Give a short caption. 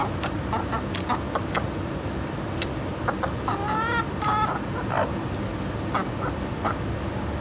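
Chickens clucking in a few short runs of soft notes, over a steady low hum, with sharp clicks scattered throughout.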